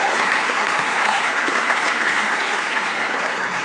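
Audience applauding in a theatre, dense steady clapping that eases off slightly toward the end.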